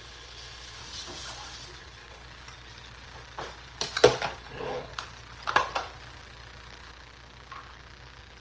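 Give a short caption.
Scattered kitchen handling noises.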